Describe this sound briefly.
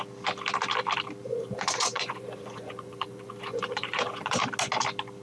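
Typing on a computer keyboard.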